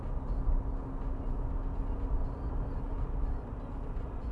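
Steady road noise of a car driving at motorway speed, heard from inside: a dense low rumble of tyres, engine and wind, with a faint steady hum that fades about halfway through.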